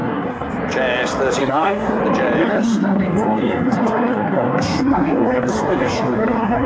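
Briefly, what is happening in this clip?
Saab JAS 39C Gripen fighter's single turbofan jet engine, heard from the ground as the jet flies its display. The noise stays loud throughout.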